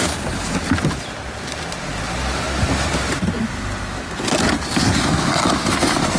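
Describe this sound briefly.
A Jeep Wrangler Unlimited moving slowly with its engine running low, pushing a homemade snow plow through snow, with scattered sharp knocks and clatters.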